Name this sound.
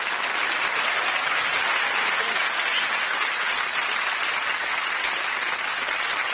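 applause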